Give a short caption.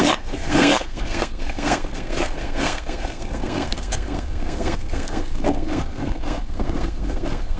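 Close-miked crunching and chewing of freezer frost, soft snowy ice eaten by the mouthful, as a dense run of small crackling crunches.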